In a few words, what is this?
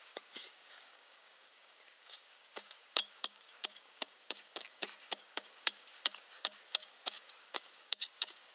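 hand pick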